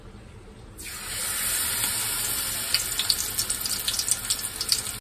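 Battered cabbage deep-frying in hot oil in a small frying pan: a steady sizzle that starts about half a second in, with crackling pops from about two and a half seconds in, cutting off suddenly near the end.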